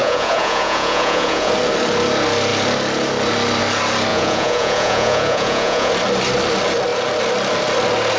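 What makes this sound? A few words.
power tool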